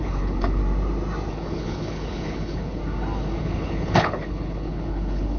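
JCB 3DX backhoe loader's diesel engine running steadily under load as the bucket works soil, with a couple of light knocks near the start and one sharp clank about three and a half seconds in.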